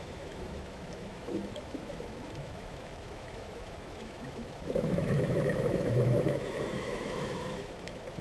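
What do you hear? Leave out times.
Exhaled air bubbles from a diver's breathing, heard underwater.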